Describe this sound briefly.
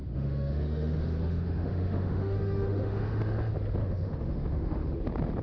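Dune buggy engine driving under way.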